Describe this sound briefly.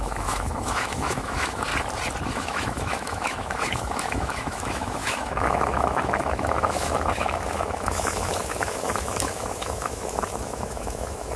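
Wood fire crackling with many small sharp pops under a cast-iron pot of soup bubbling at a simmer.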